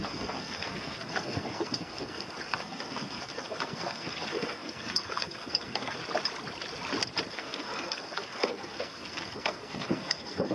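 Water splashing and lapping against a sailboat's hull as it moves along, with wind buffeting the microphone. Small irregular splashes come through a steady rush of noise.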